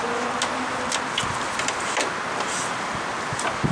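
Small plastic clicks and taps as a wiring connector and its cable are handled and plugged together, about half a dozen scattered clicks over a faint steady hiss.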